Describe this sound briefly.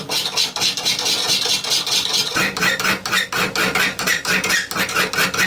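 Steel knife blank of O1 tool steel clamped in a bench vice and worked by hand. It starts with a few saw strokes.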